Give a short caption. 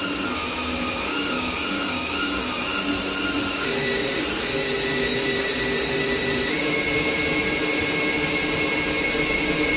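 Cordless drill running steadily as it drives the Lil Buddy Mongoose winder, reeling cutting line through the windshield urethane.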